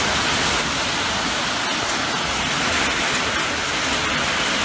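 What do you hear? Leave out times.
Steady rain falling, an even hiss with no pauses.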